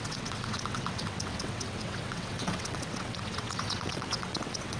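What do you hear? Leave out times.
Rabbit eating soft cream cheese: faint, quick wet clicks of licking and chewing, coming in short rapid runs.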